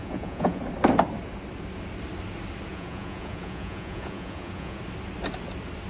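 Sharp plastic knocks and clicks as a large plastic wheel is fitted onto the steel rear axle of a child's ride-on electric car: a few knocks about half a second in, the loudest of them close together, and another quick pair later on, over a steady hiss.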